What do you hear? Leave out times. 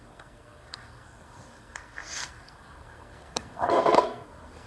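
Workbench handling during soldering work.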